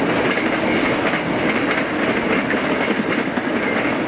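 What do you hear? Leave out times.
Tail end of a BNSF double-stack intermodal freight train rolling past, a steady rumble of container well cars with their wheels clacking on the rails.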